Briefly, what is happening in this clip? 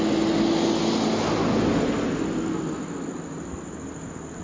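Isuzu Elf box truck driving past close by.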